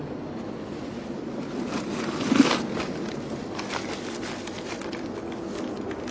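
Rustling and small clicks of things being handled inside a car, with one thump about two and a half seconds in, followed by paper crinkling.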